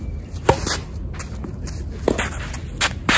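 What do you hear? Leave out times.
Tennis rally.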